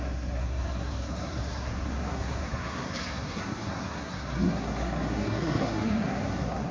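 A steady engine drone with a noisy hiss over it. About halfway through, a tone rises and then holds, a moment after a few sharp clicks.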